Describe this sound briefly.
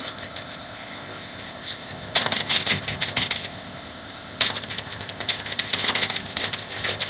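Diesel engine of a wheel loader running steadily, heard from inside the cab.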